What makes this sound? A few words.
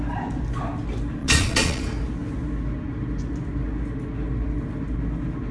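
dog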